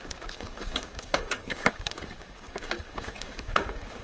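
Rocky Mountain mountain bike rattling down rough singletrack: irregular clicks and knocks as the wheels, suspension and drivetrain clatter over roots and rocks, over a low rumble of tyres on dirt.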